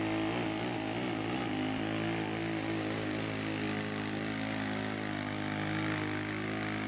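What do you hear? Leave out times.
Motorcycle engine held at high revs during a burnout, its rear tyre spinning on the asphalt. The engine note stays steady, wavers briefly a few times.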